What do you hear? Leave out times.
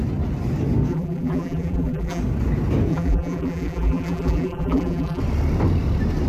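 Heavy truck rolling slowly, a steady low rumble with irregular clanking and rattling throughout.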